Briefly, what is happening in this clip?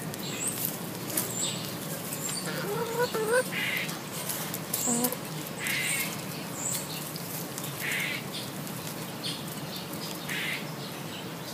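Backyard hens calling softly while they feed.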